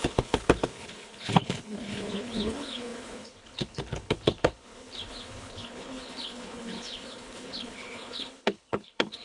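A swarm of honey bees buzzing around an open hive while a cardboard box is knocked against the hive box to shake the bees, queen included, out into it. There is a quick run of sharp knocks at the start, another burst about three and a half seconds in, and a few more near the end.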